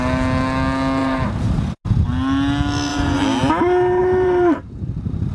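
Dairy cow mooing: two long moos, the second stepping up in pitch before it ends, over low outdoor background noise.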